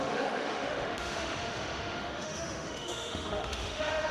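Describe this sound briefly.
Futsal match play in an echoing sports hall: the ball is kicked and bounces on the wooden floor again and again, with players shouting.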